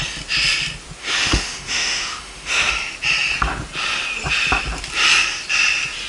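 A mountain-bike rider breathing hard and fast, about two breaths a second, from the effort of a steep trail. There are occasional sharp knocks.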